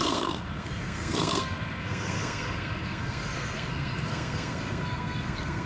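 Striped hyena giving two short, harsh breathy vocal bursts, one at the start and a shorter one about one and a half seconds in, followed by steady background noise.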